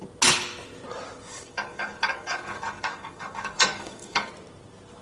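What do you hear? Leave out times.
Steel bolts clinking and tapping against a steel crossmember bracket as they are pushed through its holes by hand.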